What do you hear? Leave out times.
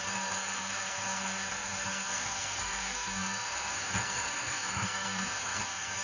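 Dremel rotary tool spinning a small brass wire brush against the rusty steel of a numbering stamp: a steady high whine with a hiss of the bristles, scrubbing off rust.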